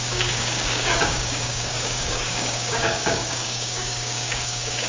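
Boat-dock insect misting system spraying through its nozzles: a steady hiss of fine mist, over a steady low hum.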